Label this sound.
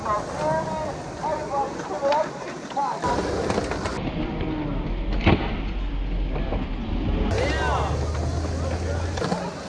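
skateboard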